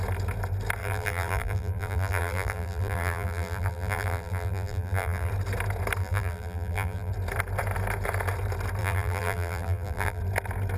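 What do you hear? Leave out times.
The sculpture's drive mechanism running steadily: a constant low motor hum with an irregular churning rush over it as the tank's contents are stirred and the felt balls are tossed about.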